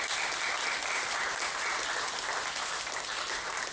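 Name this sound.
applause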